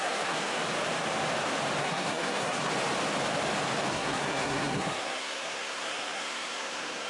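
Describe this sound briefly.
Hurricane-force wind and rushing storm-surge floodwater.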